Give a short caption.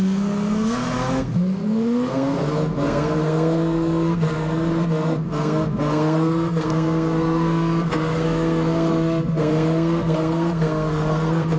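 Mercedes-Benz C280 (W202) engine heard from inside the stripped-out cabin, running with no exhaust piping behind the catalytic converter.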